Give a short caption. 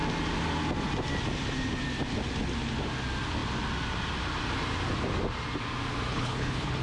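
Motolux MTX 125 motorcycle engine running at road speed under steady wind noise and wet-road hiss.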